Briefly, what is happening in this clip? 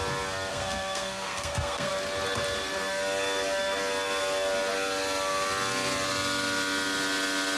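Vacuum cleaner running steadily.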